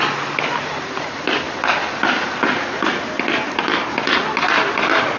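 Fireworks firing a quick series of shots, sending comets up in a fan, with sharp pops about two or three a second that come faster near the end.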